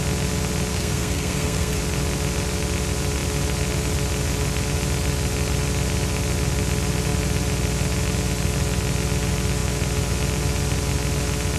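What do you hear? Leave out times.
Steady electrical hum with several constant tones under an even hiss, unchanging throughout: the noise floor of a soundless film transfer, with no sound from the pictured scene.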